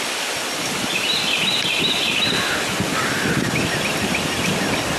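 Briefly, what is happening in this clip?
Wild turkeys calling.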